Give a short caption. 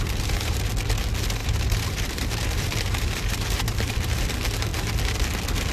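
Rain hitting a moving car's windshield and body, heard from inside the cabin, with the hiss of tyres on the wet road over a steady low rumble from the car.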